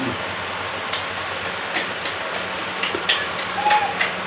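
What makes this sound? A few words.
clicks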